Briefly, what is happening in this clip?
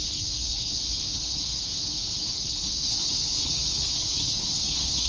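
A chorus of summer cicadas, buzzing steadily and densely at a high pitch without a break, over a faint low rumble.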